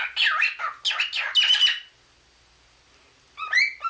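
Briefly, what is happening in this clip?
Cockatiel whistling short rising-and-falling two-note phrases.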